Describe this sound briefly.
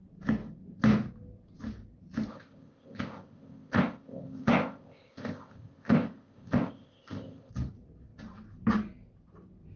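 Kitchen knife chopping green pepper on a plastic cutting board.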